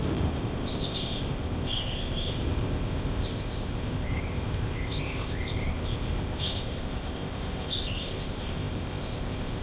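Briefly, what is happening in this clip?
Steady hiss and ambient noise from a camera trap's built-in microphone, with scattered short, high chirping calls.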